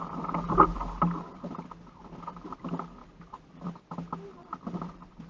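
Hobie Outback kayak on the water: small irregular knocks and creaks from the hull and fishing gear, over a steady low hum, with the loudest knock about half a second in.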